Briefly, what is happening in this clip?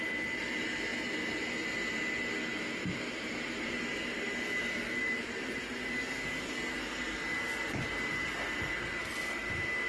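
Vacuum cleaner running steadily: a constant whir with a high whine, with a few short knocks scattered through.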